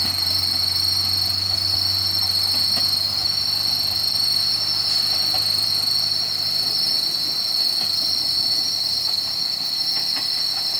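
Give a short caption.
Single-car diesel railcar pulling away and receding down the line.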